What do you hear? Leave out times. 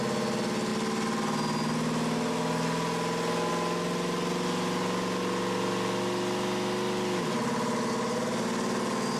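Supercharged 5.3-litre V8 of a Chevrolet Silverado with Stainless Works headers and exhaust, running hard on a chassis dyno.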